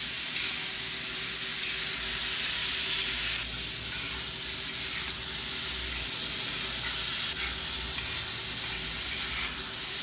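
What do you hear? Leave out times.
Chopped onions, tomatoes and green chillies sizzling as they sauté in a hot black kadai, stirred with a metal spatula.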